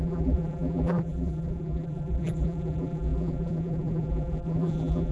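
Steady low rumble of a moving vehicle's engine and road noise, heard from inside the vehicle as it drives.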